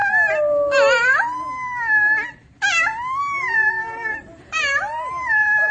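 Wolf pup howling: three long, high howls with two short breaks between them, each rising and then held, the first with a quavering wobble partway through.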